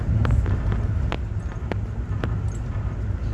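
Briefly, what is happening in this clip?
Ride noise inside an Amtrak Northeast Regional passenger coach running at speed: a steady low rumble with scattered sharp clicks at irregular intervals.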